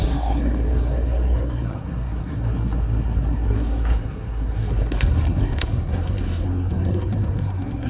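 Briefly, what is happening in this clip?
A car's engine and tyres give a steady low rumble as it climbs a winding mountain road.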